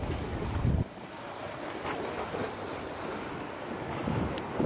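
Wind buffeting the microphone, with a heavy low rumble that cuts off about a second in, over harbour water lapping and splashing against the shore.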